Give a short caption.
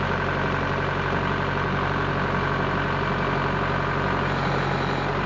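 Kubota MX5400 tractor's diesel engine running steadily, its note shifting to a different speed a few times.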